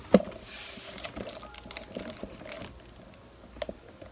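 Large cardboard box being handled: one sharp knock about a third of a second in, then cardboard rustling and scraping with scattered light knocks.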